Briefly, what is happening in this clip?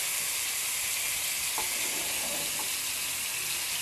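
Chilli-marinated fish steaks shallow-frying in a little hot oil in a pan on their first side: a steady, even sizzle.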